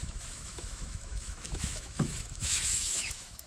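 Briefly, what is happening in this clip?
Wind buffeting the microphone over water lapping at a small jon boat, with a few light knocks from handling in the boat.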